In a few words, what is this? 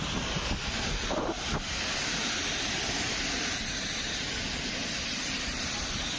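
passenger train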